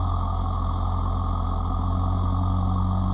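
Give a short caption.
Off-road 4x4 engine running steadily, its low note shifting a few times.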